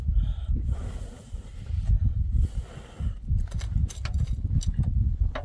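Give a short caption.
Low, gusting rumble of wind on the microphone, with scattered soft pats and clicks as flatbread dough is slapped between the hands and a metal spatula scrapes through charcoal in an iron saj griddle.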